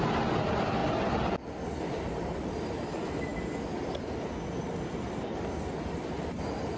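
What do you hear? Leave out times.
Subway train running on rails.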